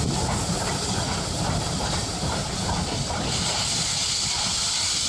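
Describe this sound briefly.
Steam locomotive working past with a quick, even beat from its chimney exhaust.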